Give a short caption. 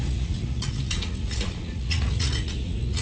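A small hand scoop scraping and knocking as it digs soil out of an overturned terracotta pot, over a steady low hum.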